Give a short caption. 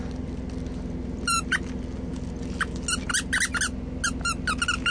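Squeaker in a plush dog toy squeaked over and over as a dog chews it.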